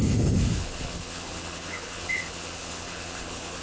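A brief, muffled, low rumble with a little hiss on top in the first second, like breath or handling on a close microphone. It is followed by quiet room tone with a steady low electrical hum.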